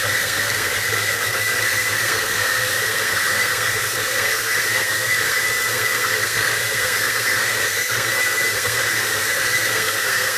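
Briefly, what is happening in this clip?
Harsh noise wall: a loud, unchanging wall of distorted static. It has a steady low rumble band and a harsh, bright band topped by a thin steady whine, with hiss above.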